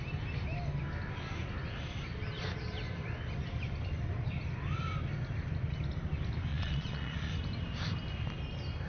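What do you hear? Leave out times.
Outdoor park ambience: many birds calling over a steady low rumble, with a few short knocks.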